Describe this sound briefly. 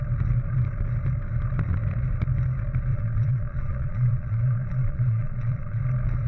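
Steady low rumble of a Focus Black Forest mountain bike's tyres rolling over a gravel track, mixed with wind noise on the camera's microphone.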